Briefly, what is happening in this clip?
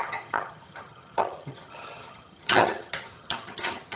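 A brass deadbolt being unscrewed and worked loose by hand: a run of metal clicks, scrapes and small rattles.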